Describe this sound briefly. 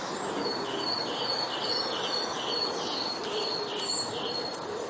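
A songbird sings the same short phrase of quick, evenly spaced high notes several times, with pauses between, over steady outdoor background noise.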